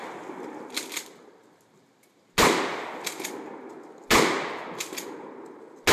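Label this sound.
shotgun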